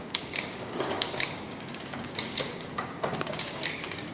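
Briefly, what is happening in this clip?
Bicycle drivetrain with a 7-speed rear freewheel, clicking and rattling irregularly as the pedals are turned and the chain is shifted down the rear cogs toward first gear.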